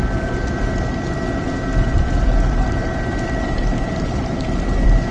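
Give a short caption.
Steady rushing and low rumbling of water moving through a boat lock chamber, with a thin steady whine over it.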